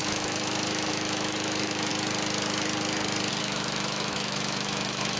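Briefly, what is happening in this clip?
Small single-cylinder lawn mower engine running at wide open throttle under load, lubricated with WD-40 in place of motor oil.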